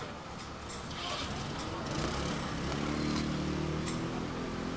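A motor vehicle's engine passing on the street, a steady hum that grows louder about two seconds in, with a few light knocks from the cleaver and hands on the steel worktable.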